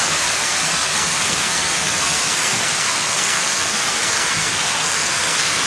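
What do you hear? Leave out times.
Heavy rain falling steadily on leaves and paving: a dense, even hiss with no let-up.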